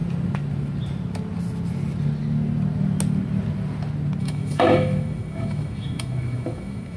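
A single sharp knock with a brief ringing tone about five seconds in, over a low steady hum and a few faint ticks.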